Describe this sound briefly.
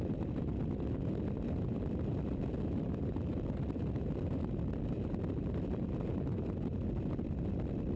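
Mazda MX-5 roadster driven fast with the top down: a loud, steady rush of wind buffeting the microphone over the car's engine and tyre noise.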